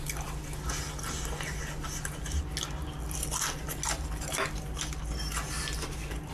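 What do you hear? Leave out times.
Close-up biting and chewing of a crisp deep-fried curry croquette, with scattered crunches and crackles of the fried crust.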